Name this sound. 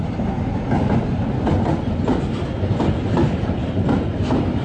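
freight train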